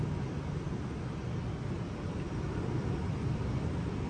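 Steady flight-deck noise of an Airbus A320 on short final: a constant low rumble of airflow and engines with a hiss over it, unchanging throughout.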